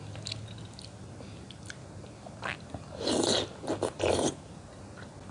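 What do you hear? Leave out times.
Close-up eating sounds of curried fish head eaten by hand: small lip and tongue smacks.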